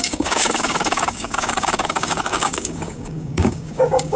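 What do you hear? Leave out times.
Potting soil and gravel being handled and pressed into a pot around a jade plant's base: bursts of gritty rustling and scraping, with a few sharp knocks.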